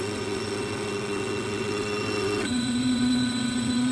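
Anet ET4+ 3D printer's stepper motors whining at a steady pitch as the print head homes down toward the heated bed. About two and a half seconds in, the whine switches abruptly to a lower pitch as the motion changes speed.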